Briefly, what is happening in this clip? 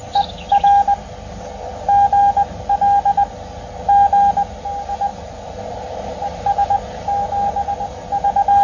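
Morse code (CW) signal received through the speaker of a Xiegu X6100 HF transceiver: a single steady-pitched beep keyed on and off in dots and dashes over a steady hiss of band noise.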